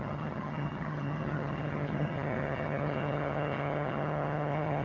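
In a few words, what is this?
jet airliner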